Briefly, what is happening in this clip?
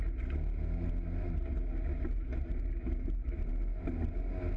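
Polaris RZR side-by-side's engine running as it drives a bumpy dirt trail, heard from a camera mounted on the vehicle, with a deep steady rumble and rattles.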